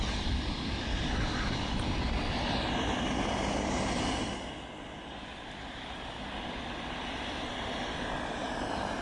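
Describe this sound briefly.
Steady roar of an aircraft engine.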